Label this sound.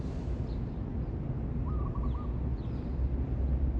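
bird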